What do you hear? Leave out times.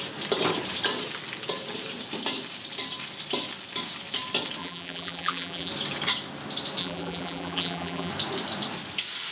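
Stir-frying in a steel wok.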